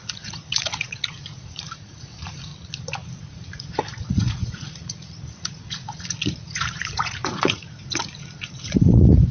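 Hands groping in shallow muddy water, making small scattered splashes, drips and wet clicks as snails are picked out of the mud. A louder dull low thump comes about eight and a half seconds in.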